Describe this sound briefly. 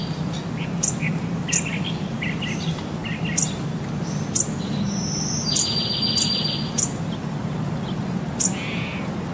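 Birdsong: sharp high chirps and a short buzzy trill.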